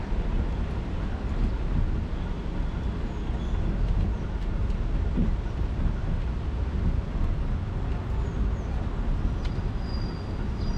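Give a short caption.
Steady low rumble of wind and rolling noise on a bicycle-mounted GoPro's microphone while riding, with faint city traffic.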